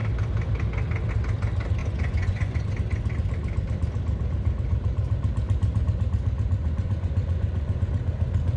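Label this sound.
tractor engine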